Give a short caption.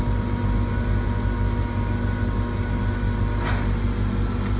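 Steady low electrical hum of a desktop computer running while it restarts and boots.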